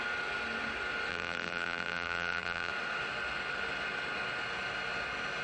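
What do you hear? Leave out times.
Precision Matthews CNC mill cutting 2-inch angle stock with an end mill: a steady cutting whine over the spindle running.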